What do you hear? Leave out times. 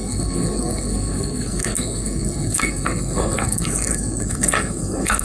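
Zebra finch pecking at a clear plastic foraging box of seed: light, irregular beak clicks and taps.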